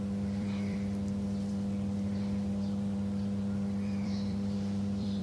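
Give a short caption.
Steady drone of a machine running at constant speed.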